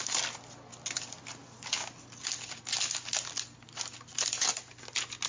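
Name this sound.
plastic film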